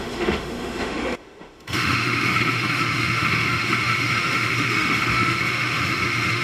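Electric espresso burr grinder grinding a dose of coffee beans: a steady motor whir that starts about one and a half seconds in and holds an even pitch until just before the end.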